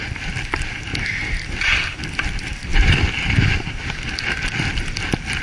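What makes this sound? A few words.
skis on snow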